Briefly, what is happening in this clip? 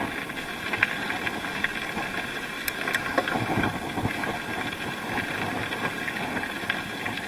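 A bike being ridden on the unpaved track to Cofete, heard through an action camera: a steady running noise with frequent irregular clicks and knocks as it jolts over the rough surface.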